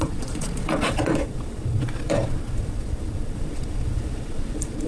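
A few sharp clicks and crinkles of a trading-card starter deck's stiff plastic wrapping being pried at with the fingers, mostly in the first two and a half seconds, over a steady low hum.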